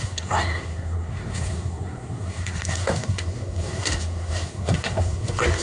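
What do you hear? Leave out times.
Handling noise as a hiker squeezes between boulders: scattered scrapes and knocks of hands, clothing and the camera against rock.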